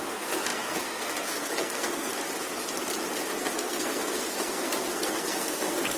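Heavy rain in a summer thunderstorm downpour: a steady, dense hiss with many sharp little taps of drops landing close by.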